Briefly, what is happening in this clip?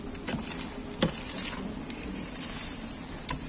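Metal spatula scraping and tapping on an iron sadj griddle as a thin acorn flatbread is spread and worked. It gives a few scattered light clicks and scrapes over a faint steady hiss.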